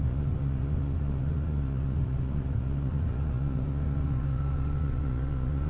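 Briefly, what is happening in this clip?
A tractor engine runs with a deep steady drone, heard from inside the cab.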